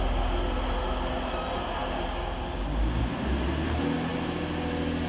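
British Rail Class 153 diesel railcar's underfloor engine rumbling as the unit pulls away from the platform. It cuts off abruptly about two and a half seconds in to the steady, multi-toned hum of a Class 185 diesel multiple unit's engines running.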